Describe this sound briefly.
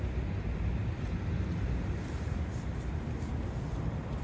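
Street traffic.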